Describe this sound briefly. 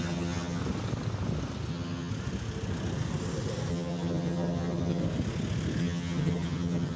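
A convoy of motorcycles and small trucks passing slowly, engines running with steady traffic noise.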